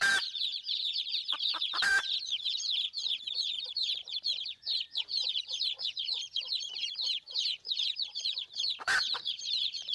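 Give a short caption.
A brood of domestic chicks peeping continuously in a high, rapid chorus.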